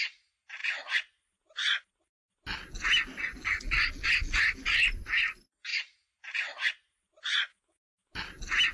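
Monkey chattering calls: two runs of rapid, evenly spaced calls, about four a second and some three seconds long each, with a few single calls and short silences between them, the same sequence repeating.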